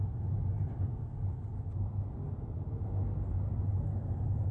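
Steady low rumble of a moving car's tyres and engine, heard from inside the cabin.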